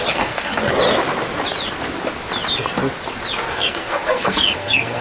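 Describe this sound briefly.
A small bird calling faintly in the background.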